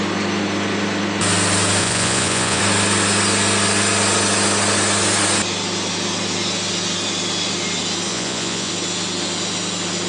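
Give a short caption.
Wood-Mizer LT70 Wide band sawmill running at a steady hum while its band blade saws through a juniper log.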